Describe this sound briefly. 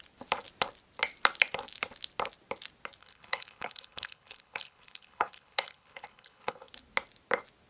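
A spoon scraping and clicking against a ceramic bowl as softened butter is mashed and stirred into a cream. The clicks come in quick runs.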